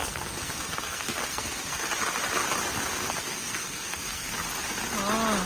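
Steady rain falling on a tarpaulin rain cover over a chicken coop during a storm, with a short voice-like sound near the end.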